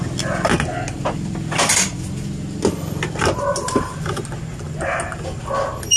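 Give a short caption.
Scattered small clicks and knocks as a TV circuit board is handled and shifted on the metal back panel.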